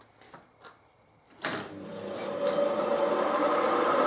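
Vintage Dominion Elliot 10 three-in-one woodworking machine switched on from the mains: a sharp clunk about one and a half seconds in, then its electric motor runs up to speed over about a second and settles into a steady hum.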